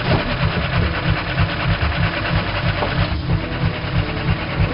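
Fast, steady mechanical clatter with a strong, even low-pitched pulse, like running machinery.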